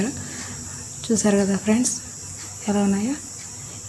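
A woman's voice speaking in three short phrases over a steady, high-pitched chirring of crickets.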